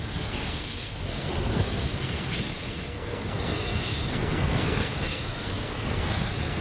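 Double-stack intermodal container well cars rolling past close by, their steel wheels rumbling on the rails under a steady high-pitched wheel squeal.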